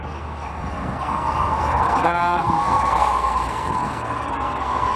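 Toll-road traffic: a steady low rumble with a passing vehicle's whine that swells from about half a second in and fades near the end.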